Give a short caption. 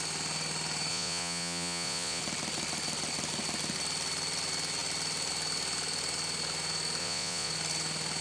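Hand-held electric starter spinning a model four-stroke glow engine at a steady speed, with a steady high whine over the engine turning over. A finger over the carburettor intake draws fuel in and changes the engine note.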